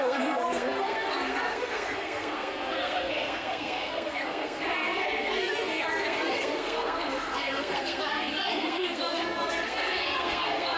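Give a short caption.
Many girls' voices talking at once, a steady babble of overlapping chatter with no single clear speaker.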